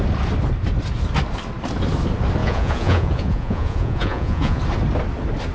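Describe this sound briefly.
A steady low rumble with irregular knocks and clicks on a fishing panga at sea.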